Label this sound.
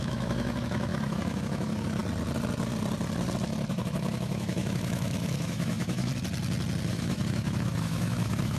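dragster engine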